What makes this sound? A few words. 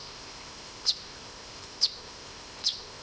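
warbler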